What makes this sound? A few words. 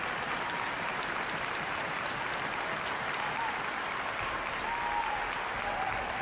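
applause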